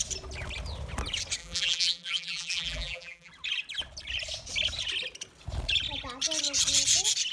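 A flock of budgerigars chirping and chattering, with squawks and many short sharp calls overlapping.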